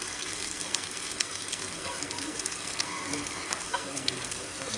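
Chopped onion frying in a little oil in a steel pot, a steady sizzle with fine crackles.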